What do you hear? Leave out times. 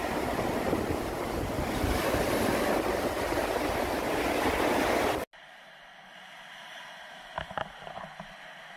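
Sea surf washing onto a sandy beach, with wind buffeting the microphone.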